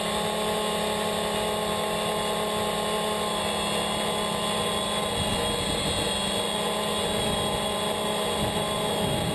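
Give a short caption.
DJI Phantom quadcopter's four electric motors and propellers running with a steady buzzing whine, heard from the GoPro mounted on the drone.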